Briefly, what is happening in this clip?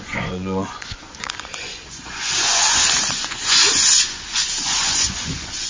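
Handling and rustling noises.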